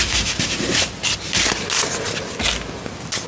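Crumpled brown parcel packaging paper crinkling and rustling in irregular bursts as it is handled and rolled into a tube, with a sharp click near the end.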